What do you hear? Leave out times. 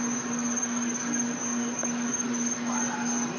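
Crickets trilling at night: a steady high-pitched trill, over a low pulsing hum.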